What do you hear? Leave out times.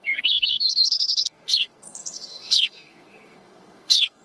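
Sparrows chirping.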